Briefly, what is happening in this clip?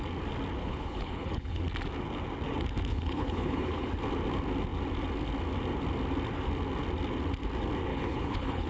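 Steady rumble of wind and road noise on the microphone of a camera riding along on a bicycle.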